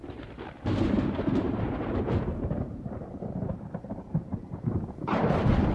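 Thunder rolling: a rumble with crackles breaks in suddenly about a second in and slowly eases, then a second roll swells up just after five seconds.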